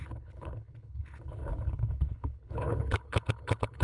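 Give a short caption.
Paintball markers firing in short sharp pops, some in quick runs, over rustling and handling noise on a marker-mounted camera.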